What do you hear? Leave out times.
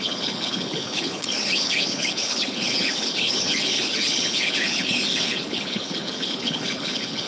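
Swiftlets twittering in a dense, continuous chorus of short high chirps, with insects trilling along with them.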